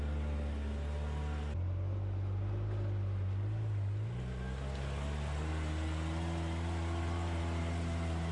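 Polaris Ranger 6x6 utility vehicle engine running steadily while driving a rough trail, heavily loaded. The sound changes abruptly about one and a half seconds in, and the engine note rises briefly near the middle before settling into a steady run.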